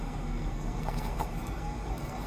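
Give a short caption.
Pages of a hardcover picture book being handled and turned.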